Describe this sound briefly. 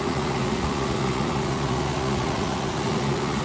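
Helicopter engine and rotor noise heard from inside the cockpit in cruising flight: a steady drone with a constant mid-pitched hum over a deep rumble.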